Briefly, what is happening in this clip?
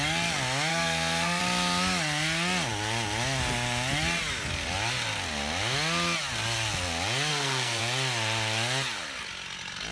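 Two-stroke chainsaw cutting into the base of a tree trunk, its engine speed repeatedly dipping and rising as the chain bites into the wood under load.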